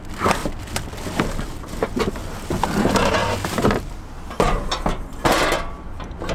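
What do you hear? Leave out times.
Rummaging through a wooden storage drawer.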